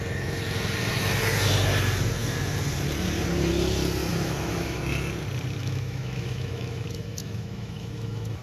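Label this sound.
vehicle engine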